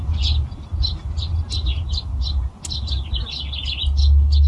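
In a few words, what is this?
bird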